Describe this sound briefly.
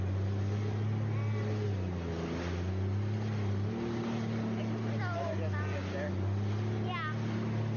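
Jet ski engine running at speed over the water.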